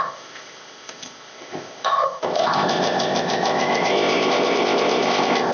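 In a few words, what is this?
sewing machine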